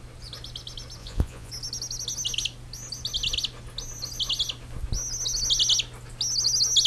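Baby chick peeping repeatedly in quick high-pitched chirps that fall in pitch, over a steady low hum, with a soft knock about a second in.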